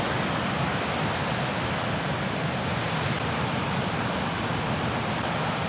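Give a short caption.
Steady rush of ocean surf breaking on a reef, mixed with wind noise on the microphone.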